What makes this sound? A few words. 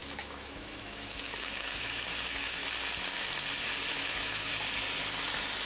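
frying pan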